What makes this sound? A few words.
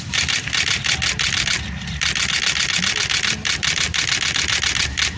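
camera shutter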